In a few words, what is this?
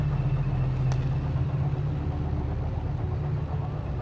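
gunfire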